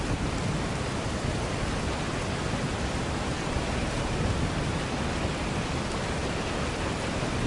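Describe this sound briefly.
Steady heavy rain, with low rumbles of thunder swelling now and then.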